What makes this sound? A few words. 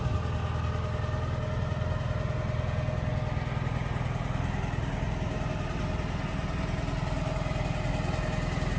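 car engine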